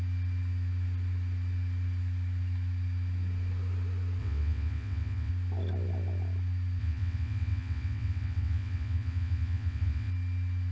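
Steady low electrical hum with a fainter high tone above it, in a pause with no talking, and a brief faint sound about six seconds in.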